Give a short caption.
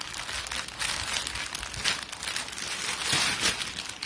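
Plastic courier mailer crinkling and rustling as it is cut open with scissors and its contents are pulled out.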